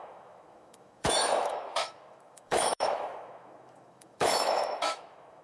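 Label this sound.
revolver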